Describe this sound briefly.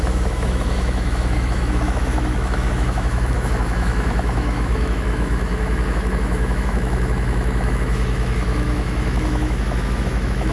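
Heavy diesel engine of earthmoving machinery running steadily under load.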